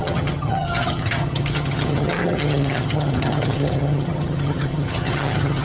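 Six-week-old puppies giving a few faint, short whimpers near the start and about a second in, over scattered rustling and scratching of paws on newspaper.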